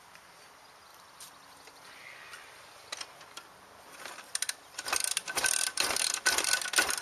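A burst of rapid, loud mechanical clicking and rattling, starting about three and a half seconds in and lasting about three seconds.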